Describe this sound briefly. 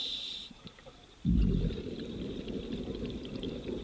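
Scuba diver breathing through a regulator underwater.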